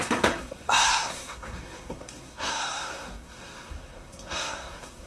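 A man breathing hard and gasping: a quick run of short breaths at the start, then three long, heavy breaths about a second and a half apart.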